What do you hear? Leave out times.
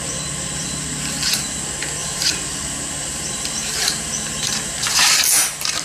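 Small clicks and taps of a steel rule and pencil working on a plywood template on a steel bench.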